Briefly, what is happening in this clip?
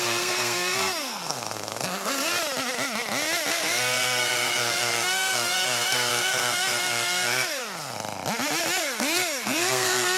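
Two-stroke chainsaw revving up and down again and again, its pitch rising and falling with each blip of the throttle.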